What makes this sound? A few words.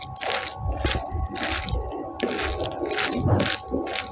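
food mixing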